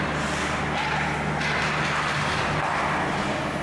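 Ice hockey practice on a rink: skate blades scraping the ice and sticks clattering, with short noisy swells about a second in and, loudest, near three seconds, over a steady low hum.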